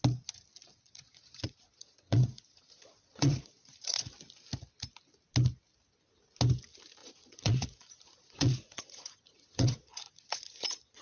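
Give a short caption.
Carpenter axe striking wood on a log.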